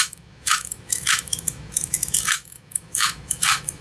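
Plastic Rubik's Cube being turned by hand, its layers snapping round in an irregular run of sharp clicks and clacks.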